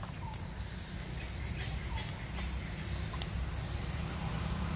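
Woodland ambience: short high chirps from a bird or insect repeat two or three times a second over a steady low rumble. A single sharp click comes about three and a half seconds in.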